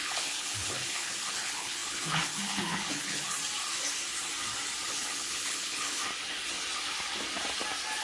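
Water running steadily from a tap, an even hiss with no break.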